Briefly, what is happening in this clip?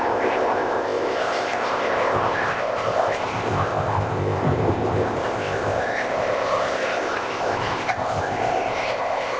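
Several MotoGP race bikes' four-cylinder engines running at high revs as they pass one after another, their pitches rising and falling through gear changes and overlapping without a break.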